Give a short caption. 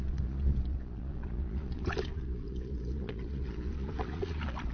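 Water splashing and dripping in short, scattered splashes over a steady low rumble.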